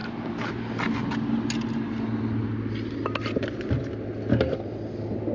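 A steady low engine hum, with scattered short clicks and scrapes over it.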